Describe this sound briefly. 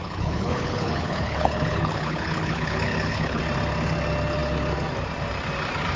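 JCB 3DX backhoe loader's diesel engine running under load, revving up and down repeatedly as the loader bucket works.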